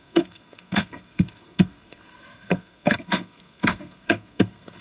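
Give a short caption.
A small ink pad dabbed repeatedly onto a clear acrylic stamp in a stamp positioning tool.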